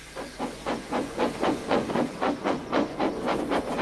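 Steam locomotive chuffing steadily as it pulls its train, about five exhaust puffs a second.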